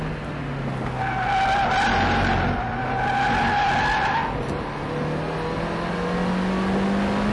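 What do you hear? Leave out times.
Mazda MX-5's four-cylinder engine pulling hard, heard from inside the car.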